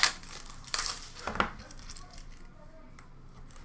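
Hands handling and opening a cardboard trading card box, with crinkling and two sharp knocks, one just after the start and one about one and a half seconds in.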